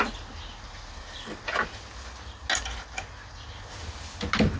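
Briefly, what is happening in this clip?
Irregular metallic clicks, taps and light clinks of hands handling the clamped plate, metal swarf and clamp hardware on a milling machine table.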